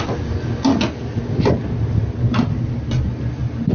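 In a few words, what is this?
cat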